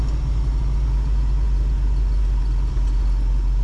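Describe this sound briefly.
Truck engine and road noise heard from inside the cab while driving at road speed: a loud, steady low rumble.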